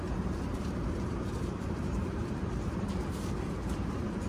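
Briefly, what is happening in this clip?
Steady cabin noise of an Airbus A380 in cruise: the low, even drone of the engines and air rushing past the fuselage, with a few faint clicks.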